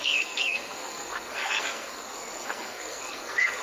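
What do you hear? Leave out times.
Mixed wild birdsong: assorted short chirps, whistles and trilled calls from several birds.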